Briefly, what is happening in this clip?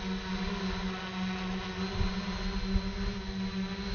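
Quadcopter's electric motors and propellers humming steadily in a hover, one even pitch that barely changes.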